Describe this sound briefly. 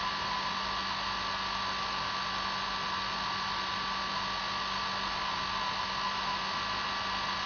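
Hair dryer running steadily: a constant rush of blown air with a steady motor whine and hum, never changing in speed or level.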